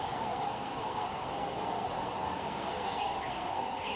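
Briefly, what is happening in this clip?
Steady outdoor background noise with faint, scattered short bird chirps.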